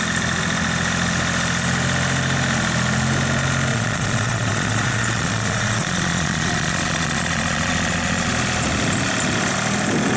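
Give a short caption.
ISEKI TU-155 compact tractor's diesel engine running steadily as its front blade pushes soil.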